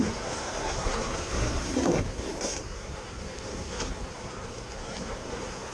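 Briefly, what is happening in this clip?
Wind and water noise from a boat out on the water: a steady rushing wash with a few low bumps.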